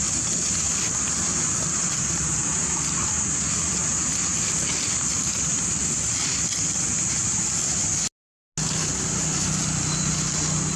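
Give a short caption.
Steady outdoor background noise.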